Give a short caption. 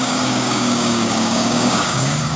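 Light super stock pulling tractor's turbocharged diesel engine running flat out under load while pulling the sled.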